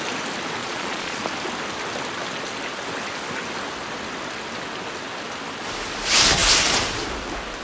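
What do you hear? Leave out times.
Steady background hiss of ambient noise on a film soundtrack.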